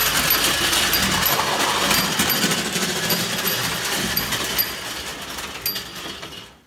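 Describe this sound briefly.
Marx tin toy trains running on tinplate track: a steady metallic clatter of wheels on rails with fast, regular ticking.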